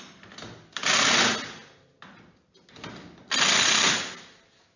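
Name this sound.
impact wrench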